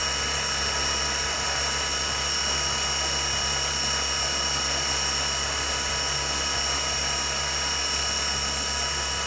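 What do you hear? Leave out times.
Small brushless outrunner motor spinning steadily with no propeller, driven by a Turnigy Multistar 30A ESC flashed with SimonK firmware. It makes a constant high whine with a steady hum beneath, with no change in speed.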